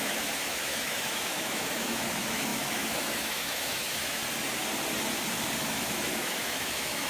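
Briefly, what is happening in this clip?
Hard-surface spinner tool cleaning tile grout: a steady, loud rush of water jets spraying under the spinning head and vacuum suction pulling the dirty water back up the hose.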